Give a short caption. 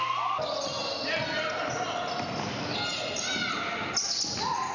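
Live high school basketball game sound echoing in a gym: sneakers squeaking on the hardwood, the ball bouncing, and players and spectators calling out.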